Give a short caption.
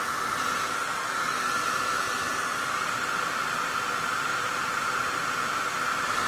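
Hair dryer running steadily: an even rush of blown air with a constant high whine from its fan motor.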